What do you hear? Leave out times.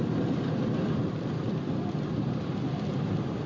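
Car driving through heavy rain on a waterlogged road, heard from inside the cabin: a steady low rumble of tyres and engine under the hiss of rain and water thrown up from the road.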